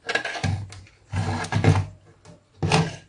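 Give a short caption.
Handling noise as a computer motherboard is lifted and turned over on a workbench: four short scraping, rattling bursts with dull bumps.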